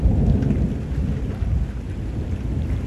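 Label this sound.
thunderstorm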